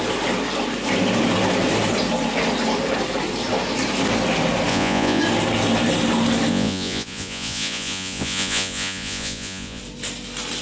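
Kitchen tap running into a plastic colander of greens as they are rinsed. The water starts suddenly just after the beginning and stops about seven seconds in.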